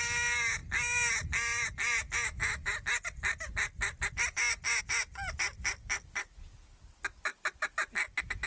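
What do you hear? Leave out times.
Arkansas-style single-reed, open-action mallard duck call blown by mouth, giving a long string of mallard quacks. The first notes are fuller and longer.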